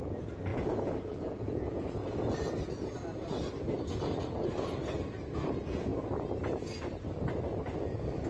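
Passenger train coach running along the track, heard from its open doorway: a steady rumble of wheels on rail with irregular clicks and knocks as the wheels cross rail joints.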